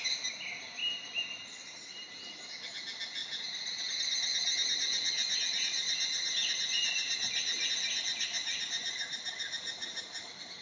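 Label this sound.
insects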